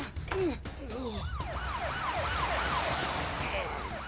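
Police siren wailing in quick rising-and-falling sweeps, about three a second, starting low and climbing higher in pitch over the first second or so, over a low rumble.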